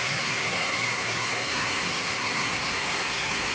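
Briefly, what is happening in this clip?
Corded reciprocating saw running steadily as it cuts through rotten floor decking along the bathroom wall, with a steady motor whine.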